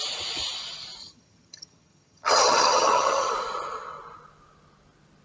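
A woman taking a slow, deep breath close to the microphone: a long hissing inhale, a pause of about a second, then a louder, breathy exhale that trails off.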